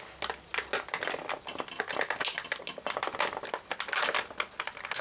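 Thin clear plastic packaging tray crinkling and crackling in the hands, with irregular sharp clicks as a small pocket knife works at the elastic bands holding the action figure in the tray.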